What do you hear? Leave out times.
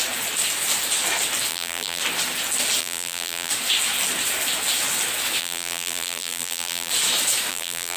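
Steady rain: an even hiss of falling water with a dense, irregular patter of drops.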